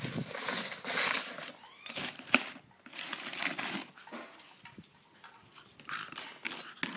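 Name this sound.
plastic container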